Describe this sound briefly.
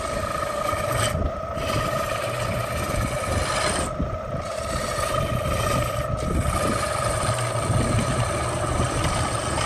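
Wood lathe running with a steady hum while a hand-held turning tool cuts a spinning wooden bowl, giving a continuous scraping hiss of shavings coming off. The cutting sound drops out briefly several times as the tool eases off the wood.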